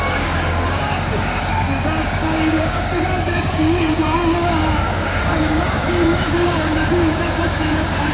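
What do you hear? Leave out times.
Two Massey Ferguson diesel tractor engines running in low gear.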